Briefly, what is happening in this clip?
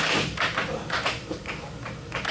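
Plastic air hockey puck and mallets clacking on a professional air table.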